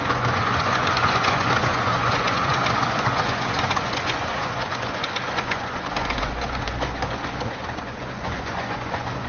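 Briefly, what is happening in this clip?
Model train rolling past on the layout track.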